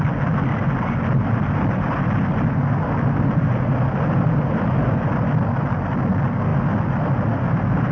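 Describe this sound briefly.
Loud, steady rumble of a rockslide, rocks and earth crashing down a hillside, with no break over the whole stretch.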